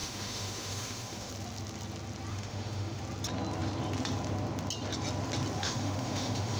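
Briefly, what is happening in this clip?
Sliced onions sizzling as they fry in hot oil in a steel kadhai, with a spatula scraping and clicking against the pan as they are stirred.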